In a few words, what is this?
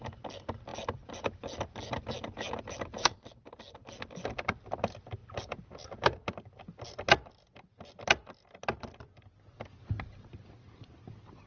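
ratchet wrench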